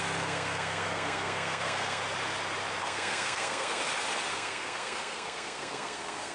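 Ocean surf washing in, a steady rush that swells to its loudest about three and a half to four seconds in, then eases off.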